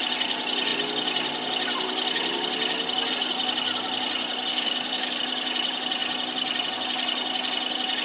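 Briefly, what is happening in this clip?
Metal lathe running steadily while its cutting tool turns a spinning steel ring held in the chuck.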